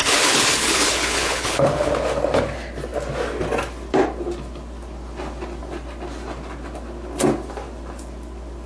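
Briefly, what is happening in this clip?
Tissue paper rustling and crinkling, with light knocks as the box is handled.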